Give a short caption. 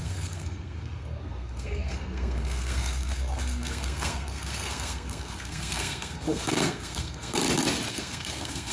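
Black plastic bag rustling and crackling as it is handled and pulled off a large cardboard box, with a few sharp crinkles or knocks.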